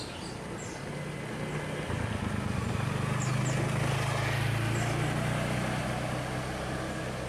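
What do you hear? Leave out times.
A motor vehicle passes.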